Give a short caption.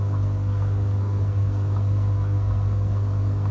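Steady low hum of running aquarium equipment: an electromagnetic air pump and filter. Faint irregular ticking of fine air-stone bubbles sounds over it.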